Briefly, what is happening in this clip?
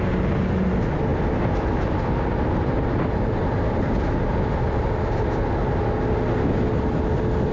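MAN LE280B 4x4 truck's diesel engine running steadily as the truck drives, its pitch shifting a few times, with rumble from the drivetrain and road.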